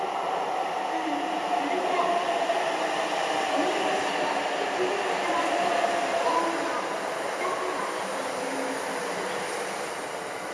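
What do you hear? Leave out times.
Limited express Shirasagi electric train pulling into the platform and braking to a stop.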